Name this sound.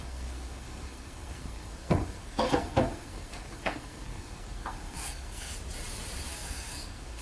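spray can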